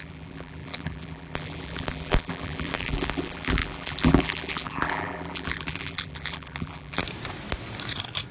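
Corona hand pruners cutting into a dry pine cone: a run of sharp cracks and crunching snaps as the woody scales split. There are a few single snaps, then a dense cluster of cracks about two and a half to four seconds in, and two more single snaps later.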